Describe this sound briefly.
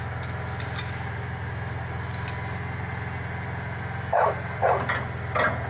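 A vehicle engine idling steadily, with a dog barking.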